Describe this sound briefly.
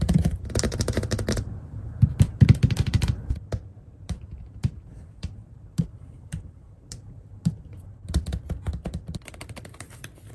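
Hands handling and opening an L.O.L. Surprise blind ball.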